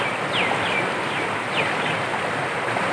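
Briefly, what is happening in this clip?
A stream running over rocks, a steady rushing of water, with a bird calling in three spells of quick repeated chirps.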